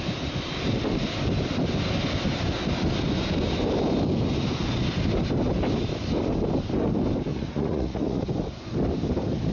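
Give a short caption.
Jet airliner engines running at a distance, a steady rushing noise with a thin high whine, mixed with wind on the microphone.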